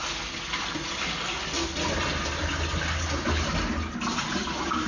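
Water running steadily, as from a kitchen tap into a sink, with a single sharp click about two seconds in.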